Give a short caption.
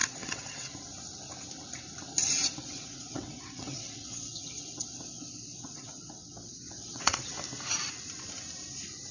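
Kachori deep-frying in hot oil in a kadai: a steady sizzle, with occasional sharp clicks and knocks of the metal skimmer against the pan.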